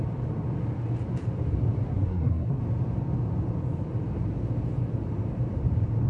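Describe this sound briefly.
Steady low rumble of a car driving on a wet highway, heard from inside the cabin: engine and tyre noise on the wet road.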